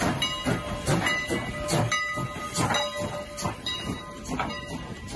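Canadian National No. 89, a 2-6-0 steam locomotive, rolling slowly past at close range: sharp beats two or three times a second from its running gear, with hissing steam and a thin steady ringing tone underneath.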